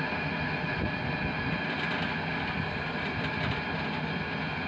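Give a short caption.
Pillar drill press running, its twist drill cutting into a metal plate as the bit is fed down by the hand lever: a steady motor whine under a harsh cutting noise with scattered knocks.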